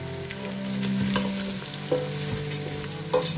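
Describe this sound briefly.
Meat sizzling in a stainless steel pot while a wooden spoon stirs spices through it, with a few knocks and scrapes of the spoon against the pot. A steady low hum runs underneath.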